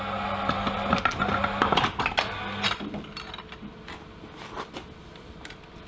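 A small electric motor whirring steadily, stopping about two and a half seconds in. Light clicks and knocks of metal parts being handled and fitted run throughout.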